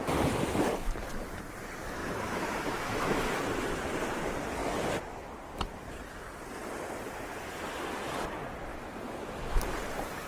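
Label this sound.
surf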